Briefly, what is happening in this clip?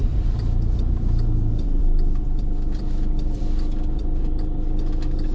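Steady low rumble of an airliner heard from the aircraft.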